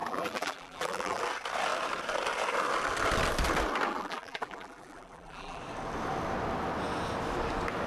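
Skateboard wheels rolling over rough asphalt with a steady gritty noise, broken by several sharp clacks of the board in the first half.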